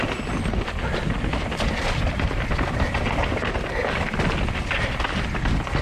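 Mountain bike riding over rough rock: tyres clattering on stone and the bike's chain and frame rattling in a dense run of sharp knocks, over a steady low rumble of wind on the microphone.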